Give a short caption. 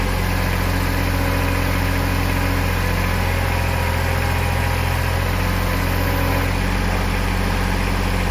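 Tractor engine running while its front loader handles a log, the engine note shifting in steps as the hydraulics take load.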